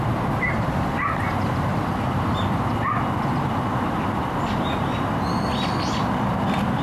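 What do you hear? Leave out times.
Outdoor ambience.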